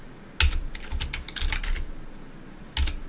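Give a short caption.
Typing on a computer keyboard: an uneven run of short keystroke clicks, a few of them louder than the rest.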